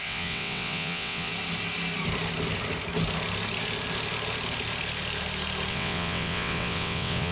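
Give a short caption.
Electric impact driver running hard, driving 5.5-inch lag bolts into a three-ply LVL beam.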